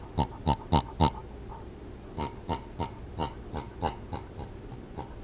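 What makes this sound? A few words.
squeaky toy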